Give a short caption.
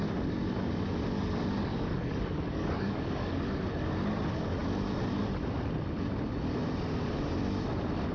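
2008 KTM 530 EXC's four-stroke single-cylinder engine running continuously as the dirt bike is ridden, its pitch rising and falling with the throttle.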